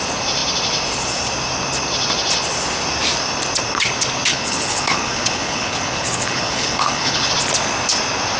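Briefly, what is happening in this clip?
Tennis balls struck by rackets and bouncing on the court: sharp pops at irregular intervals, some in quick pairs, over the steady chirring of insects.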